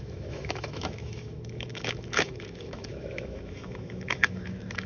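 Plastic crinkling and rustling as food is handled in gloved hands, with a few sharp crackles, the loudest about two and a half seconds in, over a low steady hum.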